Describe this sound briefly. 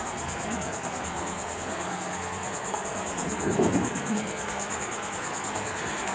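Insects trilling outdoors.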